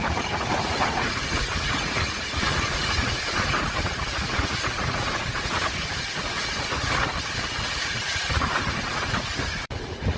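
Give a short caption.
Noise of a passenger train running at speed, heard from an open coach door as a long passenger train passes the other way on the next track: a loud, dense rush of wind and wheels on rail.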